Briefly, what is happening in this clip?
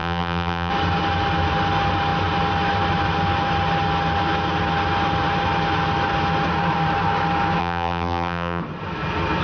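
Harrison metal lathe running, turning hex bar down into pins: a steady mechanical whine with several tones.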